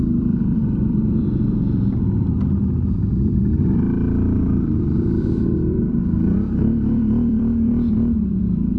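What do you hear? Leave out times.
ATV engine running steadily under way on the trail, its pitch rising and falling a little with the throttle.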